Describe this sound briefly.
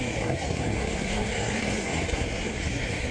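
Racing go-kart engine running hard, heard from onboard the kart amid other karts in close traffic, loud and continuous.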